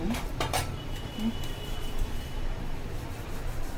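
Two or three light metallic clinks in the first second, the brass chakli press knocking against a steel plate, over a steady low hum.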